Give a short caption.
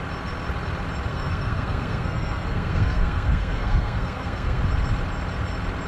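John Deere 6215R tractor and Dewulf potato harvester running.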